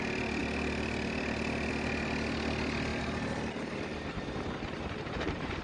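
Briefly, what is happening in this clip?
Small engine of a handlebar-steered ride-on vehicle running as it travels along, its note wavering with speed.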